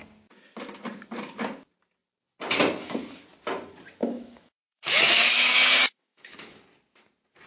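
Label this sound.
cordless screwdriver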